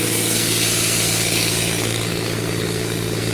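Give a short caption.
Fiat 480 tractor's diesel engine running steadily at full throttle, driving a PTO water pump, with water gushing from the outlet pipe.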